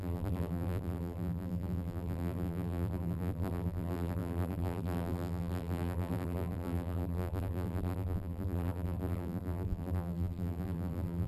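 Wind rushing over the microphone of a camera riding on a moving motorcycle, over the steady low rumble of the bike's engine at cruising speed.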